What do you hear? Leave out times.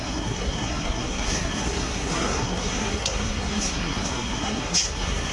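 Subak Raftar Express passenger train running: a steady low rumble, with a few short sharp clicks through it.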